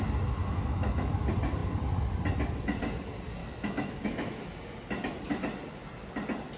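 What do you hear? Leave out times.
JR Freight EF66 electric locomotive hauling a freight train past at speed.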